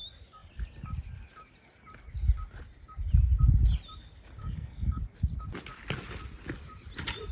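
A bird repeating a short, high note about two or three times a second. Low rumbles are loudest around the middle, and there are a couple of brief noisy bursts in the last two seconds.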